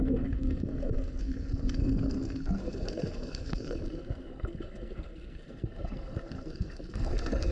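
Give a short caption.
Muffled gurgling and sloshing water around a camera held underwater.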